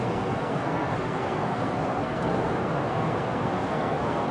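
Steady road noise inside a Ford car's cabin while it cruises on a freeway.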